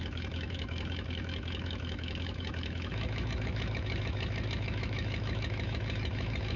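Jeep Wagoneer engine running in gear, heard close up from underneath at the Quadra-Trac transfer case. Its low note changes about three seconds in. It is turning the tail shaft gears, which spin normally: the chain is fine and the fault lies in the low-range shift mechanism.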